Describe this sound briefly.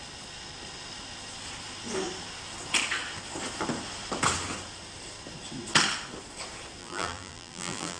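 Two people grappling on a training mat: clothing rustling and bodies shifting, with several sharp slaps of hands and bodies hitting the mat, over a steady hiss.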